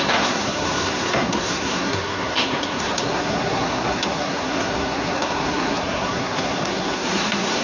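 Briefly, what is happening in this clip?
Steady noisy rumble at a wood-fired rotisserie chicken grill.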